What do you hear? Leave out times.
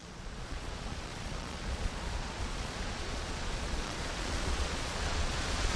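A gust of wind rushing through the forest canopy of a rain-soaked woodland.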